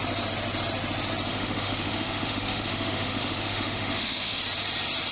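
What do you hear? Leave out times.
Engine-driven homemade circular sawmill running, its blade cutting lengthwise through a mahogany log with a steady machine hum and a hissing rasp of sawing.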